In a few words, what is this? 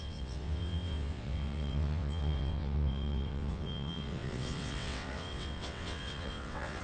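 reversing alarm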